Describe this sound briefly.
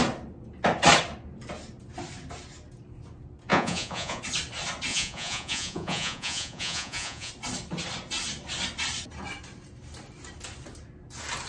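Hand plane taking shavings off a wooden board in repeated push strokes.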